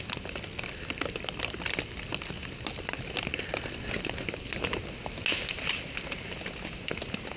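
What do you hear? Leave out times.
Wood campfire crackling, with scattered sharp pops over a steady low hiss.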